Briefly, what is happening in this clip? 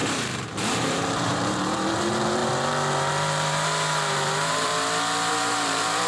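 Mud-bog truck's engine held at high revs while stuck in deep mud.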